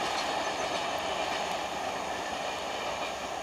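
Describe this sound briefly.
Passenger train coaches running away on the rails, the rolling wheel-and-rail noise fading steadily as the train recedes.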